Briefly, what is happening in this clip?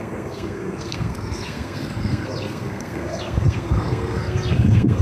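Small birds calling with many short, quickly falling chirps over a steady outdoor background.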